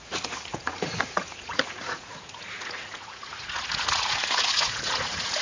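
Water sloshing and splashing as minnows are dipped out of a seine net's bag with a hand net. There are sharp little splashes and knocks in the first couple of seconds, then a rush of water pouring and dribbling builds from about halfway and is loudest near the end.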